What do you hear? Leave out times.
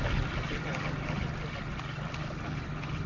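Wind on the microphone and water noise around a small open fishing boat at sea.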